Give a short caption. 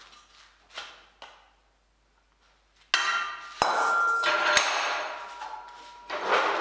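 Hammer striking steel plate in runs of rapid blows, the metal ringing after the strikes.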